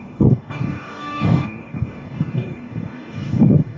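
A vehicle horn sounds once, held for about a second, among stranded traffic. A faint high beep comes and goes, and several low thumps break in, the loudest near the end.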